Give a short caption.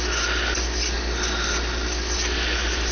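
Paper trading cards sliding and rubbing against each other as they are moved through by hand, a soft irregular scratchy rustle.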